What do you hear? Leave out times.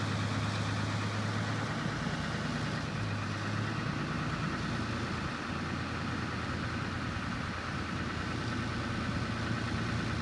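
Ward LaFrance M1A1 wrecker's engine running steadily as it drives the winch, pulling a dead 55-ton Chieftain tank.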